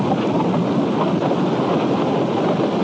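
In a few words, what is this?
noise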